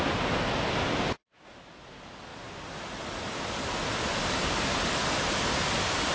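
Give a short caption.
Waterfall: steady rushing of falling water.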